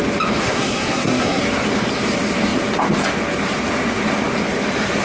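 Puppies at play on a blanket: a few short, soft squeaks and knocks, two near the start, one about a second in and two close together about three seconds in, over quiet room tone.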